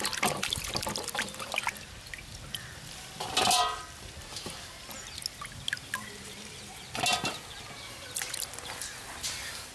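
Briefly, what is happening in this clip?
Carrots and green beans being washed by hand in a steel bowl of water: irregular splashing and dripping, with a few louder knocks.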